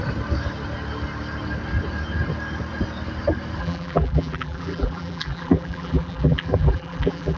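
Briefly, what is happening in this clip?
A vehicle's engine running as it drives along, with irregular knocks and thumps over the road.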